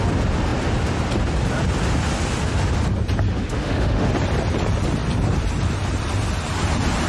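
Large ocean waves breaking on rocks, a loud continuous rumble, with wind on the microphone.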